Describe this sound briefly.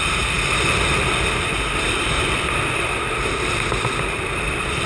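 Rushing wind over the microphone of a camera on a speed-wing pilot in fast gliding flight, with a few sharp clicks now and then.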